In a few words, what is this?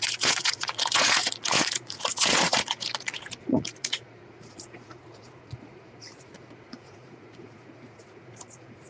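pack wrapper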